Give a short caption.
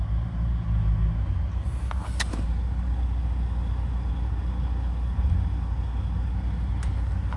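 Low, steady rumble of a vehicle engine running.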